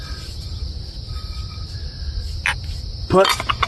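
A steady, high-pitched insect drone in grass, with one sharp click about two and a half seconds in.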